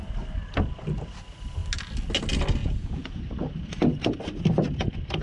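Wind on the microphone and water lapping against a small fishing boat's hull, with a string of sharp clicks and knocks, the loudest about three and a half to five seconds in.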